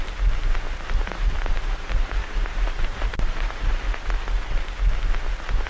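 Rain falling: many irregular sharp drops over a steady low rumble.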